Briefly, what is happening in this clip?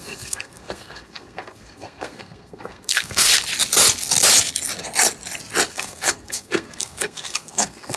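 Close-miked eating: a person chewing.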